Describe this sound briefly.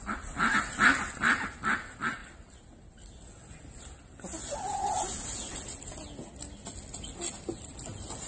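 A hen clucking.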